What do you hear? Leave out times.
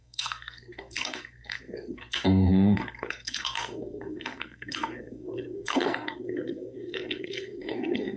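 Close-up mouth sounds of someone sucking on a butterscotch hard candy: many small wet smacks and clicks of the candy against the teeth.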